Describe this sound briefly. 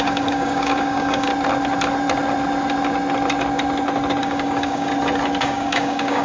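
Brother EX660 computerized sewing machine's motor spinning the bobbin winder at a steady speed, winding thread onto the bobbin: a steady hum with two steady tones and scattered light ticks.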